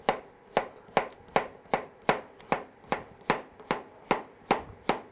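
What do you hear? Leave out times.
Chef's knife slicing courgette on a wooden cutting board.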